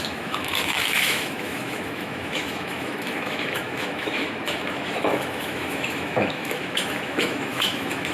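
Crunching bites into crisp toast topped with stir-fried cabbage, strongest about half a second in, followed by scattered light clicks of cutlery and dishes.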